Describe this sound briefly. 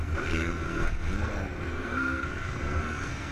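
Honda CR250R's 250cc two-stroke single-cylinder engine at race pace, its pitch rising and falling over and over as it revs up and backs off, with occasional sharp knocks.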